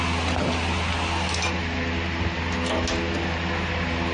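A few light metallic clicks and taps of a screwdriver working on a gas stove's steel base and burner fittings, two of them close together partway through, over a steady low hum.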